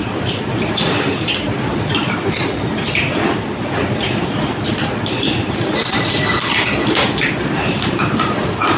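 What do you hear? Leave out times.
Wet eating sounds: fingers squelching parotta soaked in chicken shorva on a steel plate, with chewing, heard as scattered sharp clicks and squishes over a steady hiss.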